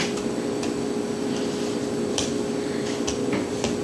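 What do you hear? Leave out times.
A dog's paw pressing keys on a ThinkPad laptop keyboard, giving scattered, irregular key clicks.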